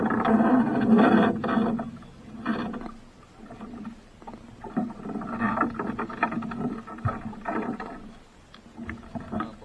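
Fishing handline being hauled in and wound onto a plastic hand reel: rustling and scattered light clicks that grow quieter toward the end. A steady low hum runs under it at the start and again midway.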